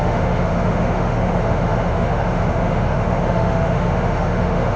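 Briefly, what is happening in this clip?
Diesel engine of a Liebherr LTM1230-5.1 mobile crane running steadily with a low hum.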